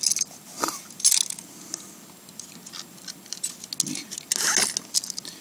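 Hands handling a small plastic knot-tying tool and fishing line close to the microphone: scattered clicks and rustles, the sharpest about a second in and another near four and a half seconds in.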